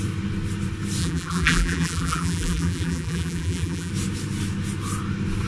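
Fingers scrubbing a baking soda and lemon paste over the skin of the face: faint, irregular rubbing strokes over a steady low hum.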